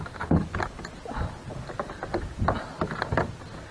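Irregular light knocks, rattles and small splashes from handling a landing net held against a kayak's side, with a musky in the net.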